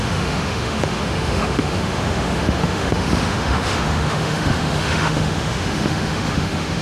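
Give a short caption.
Car tyres on wet pavement over a steady background of rain and traffic hiss.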